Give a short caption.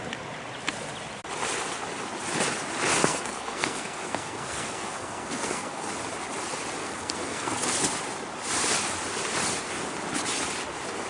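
A small stream flowing steadily, with a few light knocks.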